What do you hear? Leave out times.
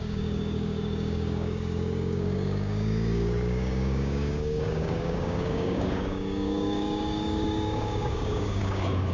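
Triumph Tiger 800 XCx's three-cylinder engine running with its silencer end-can removed.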